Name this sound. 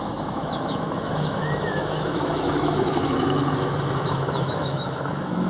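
vehicle engine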